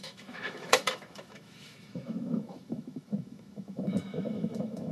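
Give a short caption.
A plastic embroidery hoop being fitted onto the embroidery arm of a Baby Lock embroidery machine and latched into place.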